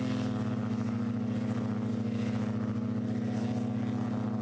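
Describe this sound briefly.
Model jet's engines running on the ground, a loud steady drone.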